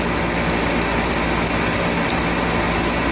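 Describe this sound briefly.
Steady background hiss and hum.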